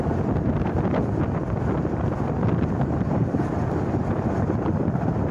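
Steam train on the Isle of Man Railway in motion: a steady, loud rumble of the running train with heavy wind buffeting the microphone.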